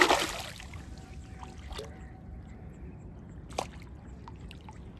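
A hooked fish thrashing at the water's surface makes one short, loud splash. Two faint clicks follow later.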